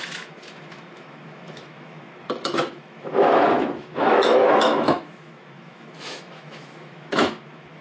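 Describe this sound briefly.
Glass canning jars and a plastic canning funnel being handled on a counter: scattered clinks and knocks.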